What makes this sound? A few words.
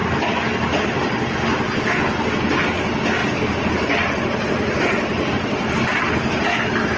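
concrete mixer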